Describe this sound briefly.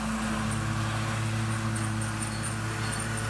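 John Deere 915B zero-turn mower with a 25 hp Kohler engine, running steadily under mowing load with its blades cutting. Its even engine note swells and fades as the mower works along the grass and turns.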